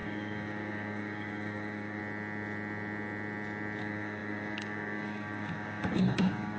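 Steady hum of a hot-air rework station blowing on a phone's eMMC chip to melt its solder for removal. A few sharp clicks of tool handling come about five and a half seconds in.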